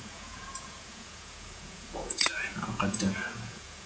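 A single sharp computer mouse click about two and a half seconds in, over quiet room tone.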